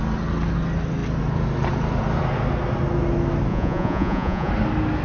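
Steady low hum of motor-vehicle noise, like passing road traffic or an engine running somewhere nearby.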